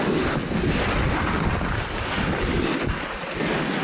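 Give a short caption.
Wind rushing over a chest-mounted action camera's microphone while skiing downhill, mixed with the skis hissing and scraping over packed snow.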